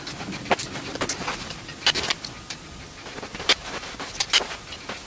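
Soft rustling of clothes with a few short, sharp clicks and knocks of plastic clothes hangers as pants on hangers are handled.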